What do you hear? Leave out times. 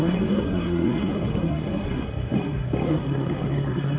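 Suzuki RM250 two-stroke single-cylinder dirt bike being ridden, its engine running continuously with the pitch rising and falling as the throttle is opened and eased.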